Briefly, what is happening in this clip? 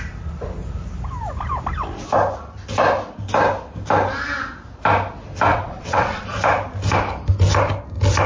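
Domestic ducks quacking in a quick loud run of about six calls, with a couple more a moment later.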